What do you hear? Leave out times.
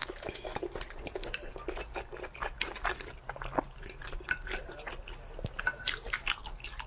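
Close-miked eating of braised meat in sauce.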